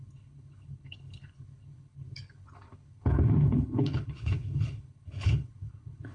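Liqueur poured from a glass bottle into a glass tumbler, a faint trickle with small clicks. About three seconds in comes a loud knock with a low rumble as the bottle is handled and set down on the table, followed by several softer knocks and handling noises.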